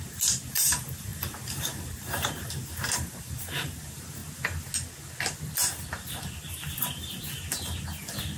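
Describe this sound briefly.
Metal parts being fitted together by hand on a steel workbench as a billet steel mount is bolted to a turbocharger: scattered metallic clicks and taps.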